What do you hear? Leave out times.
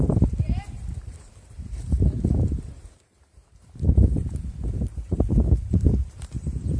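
Horse cantering in a sand arena, its hoofbeats coming in uneven low thuds that rise and fall.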